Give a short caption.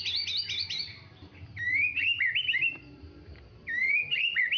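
A male white-rumped shama (murai batu) sings loudly. It opens with varied rapid trills and sweeping notes.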